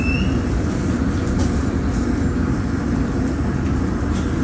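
Underground train carriage with a steady low rumble as the train draws up or stands at the platform, with one brief high wheel or brake squeal right at the start.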